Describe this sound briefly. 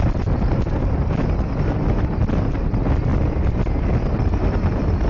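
Heavy wind buffeting on a microphone mounted outside a moving car, a loud steady rush with constant small gusts, over the car's road and engine noise.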